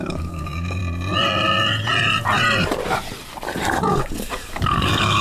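Domestic pig snorting and squealing. Pitched squealing grunts come first, then a run of short noisy snorts, and a louder drawn-out squeal starts about four and a half seconds in.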